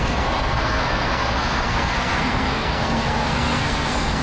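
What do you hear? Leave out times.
Busy city street traffic: a steady rumble of cars and trucks passing on a wide avenue, swelling and fading as vehicles go by.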